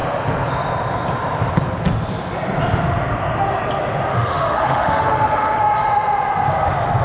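Volleyball game in a gym: balls smacking off hands and the floor over a steady din of players, with two sharp hits close together about two seconds in.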